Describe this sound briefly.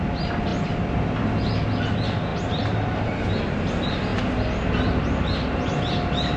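Small birds chirping repeatedly in short high notes over a steady low hum of city traffic.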